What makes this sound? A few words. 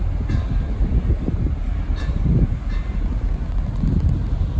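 wind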